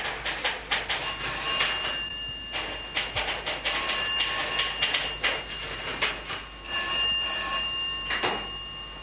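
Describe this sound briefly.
Telephone bell ringing faintly.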